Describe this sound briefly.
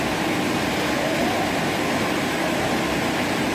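Spray sterilizer tunnel running on a bottling line: a steady, loud rush of machine and spray noise with a constant low hum and no breaks.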